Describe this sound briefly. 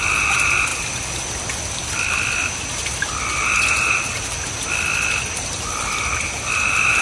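Gray tree frogs calling back and forth, which the host takes for Cope's gray tree frog.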